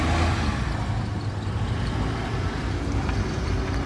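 A vehicle engine running steadily, a low hum under a constant wash of background noise.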